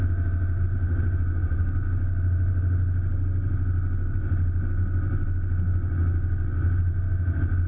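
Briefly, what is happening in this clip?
M35A2 2.5-ton military truck's turbocharged multifuel diesel engine running at a steady, even speed, a constant low hum with no revving.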